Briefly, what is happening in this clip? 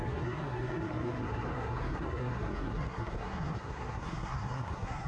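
Mercury Optimax 200 HP two-stroke V6 outboard driving a bass boat, with wind and water rush.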